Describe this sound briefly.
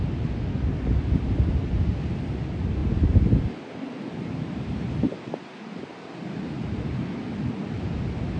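Wind buffeting the microphone in uneven gusts over the steady wash of Pacific surf breaking on the beach.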